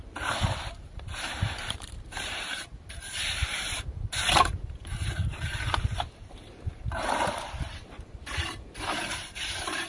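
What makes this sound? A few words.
trowel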